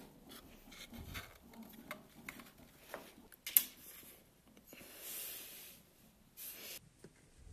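Small model parts being handled on a workbench: light taps and clicks, one sharp click about three and a half seconds in, and short rubbing or scraping sounds after it.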